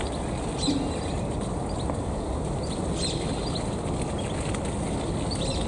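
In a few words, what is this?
birds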